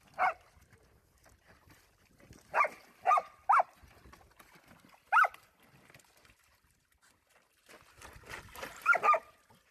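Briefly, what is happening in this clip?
Dog barking in short bursts during play: single barks and quick runs.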